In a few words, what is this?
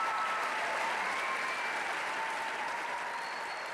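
applause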